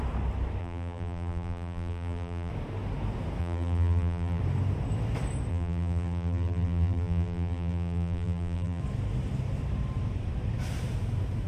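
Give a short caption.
Road traffic.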